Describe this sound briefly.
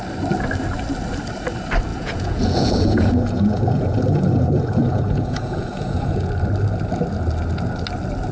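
Underwater sound on a coral reef picked up by a diving camera: a low rumbling wash with scattered sharp clicks.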